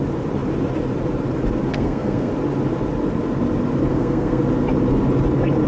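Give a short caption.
Steady low rumble of an idling vehicle engine.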